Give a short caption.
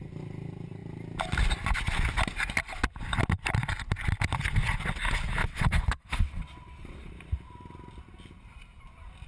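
Handling noise from an action camera being moved and fitted: scraping, rubbing and knocking close to the microphone.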